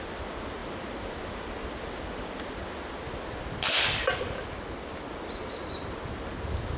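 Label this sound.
air rifle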